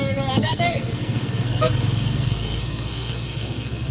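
A vehicle engine running steadily, with a person's voice calling out briefly in the first second and a faint steady high whine joining about halfway through.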